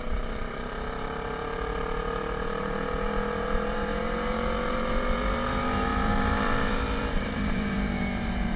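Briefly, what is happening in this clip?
Motorcycle engine under way.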